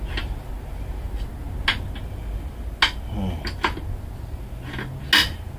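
Scattered metal clicks and knocks of a detachable sissy bar being worked onto its docking hardware on a Harley-Davidson Softail Slim, the bar not yet seating. One sharp knock, the loudest, comes near the end.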